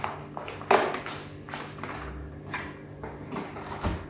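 Handling noises as a power cord is pulled across a benchtop: a few light knocks and rubs, with one sharper click about a second in, over a steady low hum.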